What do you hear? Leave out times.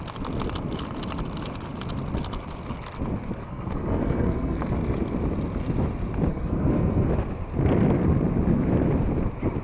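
Wind buffeting the microphone on an exposed beach.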